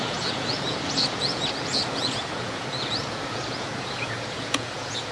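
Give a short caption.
A distant freight train of container wagons rolling away, its steady rumble slowly fading.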